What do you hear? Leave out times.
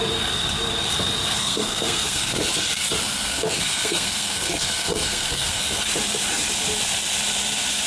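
Silicone spatula stirring and pressing thick choux paste in a saucepan, with irregular soft scrapes and knocks against the pot, over a faint steady sizzle as the dough is cooked on low heat to dry it out. A thin steady high whine runs under it.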